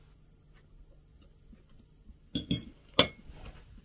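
A metal fork clinking against a plate: a couple of quick clinks about two and a half seconds in, then one sharper, louder clink about half a second later.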